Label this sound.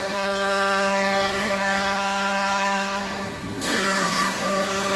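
power tool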